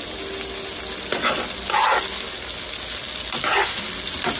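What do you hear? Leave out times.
Garlic noodles sizzling in a hot pan while being stirred and tossed, with a utensil scraping and knocking against the pan at irregular intervals.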